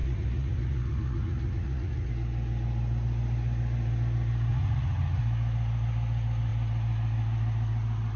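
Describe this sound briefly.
2022 Dodge Challenger R/T's 5.7-litre HEMI V8 idling steadily through Dynomax Race Bullet mufflers with the resonators deleted and quad tips.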